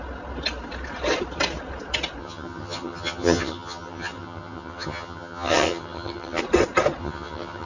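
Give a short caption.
A person slurping and chewing hot and sour noodles in soup, with wet mouth sounds. Several slurps come at irregular intervals.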